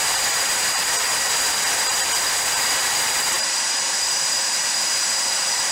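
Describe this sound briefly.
Jet engines running at close range: a loud steady rush with a high, piercing turbine whine.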